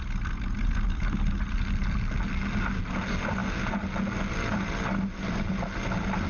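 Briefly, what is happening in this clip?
Modified super rod class garden pulling tractor's engine at full throttle during a pull, heard close up from an onboard camera.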